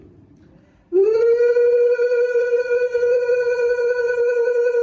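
Conch shell (shankha) blown in long held notes. A first note falls away in pitch right at the start; after about a second's pause a second note begins, rising briefly into a loud, steady pitch that is held for the rest of the time.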